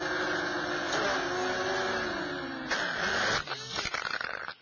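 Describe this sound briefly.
FPV racing quadcopter's brushless motors whining loudly, their pitch rising and falling with the throttle.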